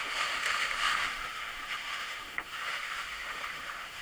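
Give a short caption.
Sea water sloshing and splashing against the hull of a small fishing boat, swelling and fading in waves.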